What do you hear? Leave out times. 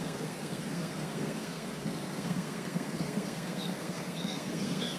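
Small birds chirping, many short high calls throughout, over faint steady outdoor background noise.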